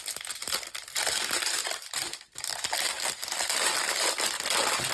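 Foil packaging crinkling and crackling as it is handled and unwrapped, with a brief pause about two and a half seconds in.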